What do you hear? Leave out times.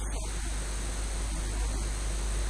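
Steady electrical mains hum with hiss.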